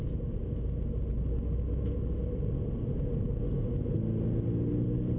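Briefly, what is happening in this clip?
Toyota 86's 2.0-litre flat-four boxer engine heard from inside the cabin, driving out of the pit lane onto the circuit.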